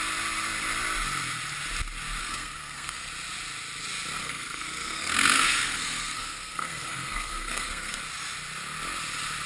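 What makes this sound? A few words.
dirt bike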